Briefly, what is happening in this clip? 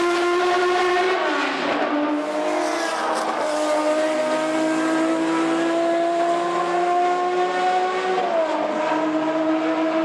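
BMW M1 Procar's M88/1 straight-six racing engine under hard acceleration, its pitch climbing steadily through each gear.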